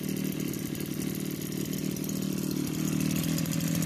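Maruyama BIG-M KC26 brush cutter's 26cc two-stroke engine idling steadily, its blade not spinning.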